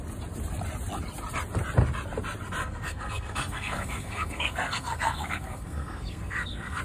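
Dogs panting while they wrestle in play, in a run of short, quick breaths, with a single sharp thump a little over one and a half seconds in.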